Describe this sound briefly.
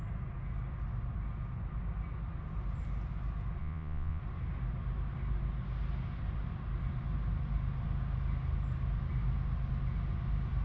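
Approaching CSX freight train, led by a GE ES44DC diesel locomotive: a low rumble that grows steadily louder as the train draws near.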